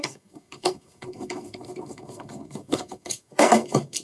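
Plastic housing of a Makita 6317D cordless drill being worked open by hand: a few light clicks, a faint steady hum for about a second and a half, then a loud plastic clatter about three seconds in as the clamshell halves come apart.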